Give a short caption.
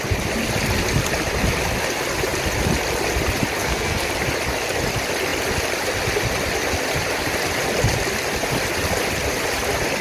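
Shallow river running over stones: a steady rushing of water.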